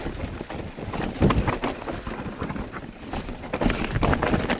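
Mountain bike being ridden over a rough trail: wind rushing over the microphone, with a steady run of knocks and rattles from the tyres and bike over rocks and roots.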